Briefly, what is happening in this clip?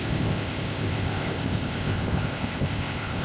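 Wind noise on the microphone over breaking surf, with the engine of a wooden fishing boat running steadily as it drives in through the waves.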